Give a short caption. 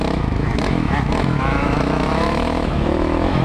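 A KTM 525 SX four-stroke single-cylinder motocross engine, heard from the rider's helmet camera, revving up and down repeatedly as it is ridden hard, rising and falling in pitch over and over. Wind buffeting and clattering knocks from the bike over rough ground run through it.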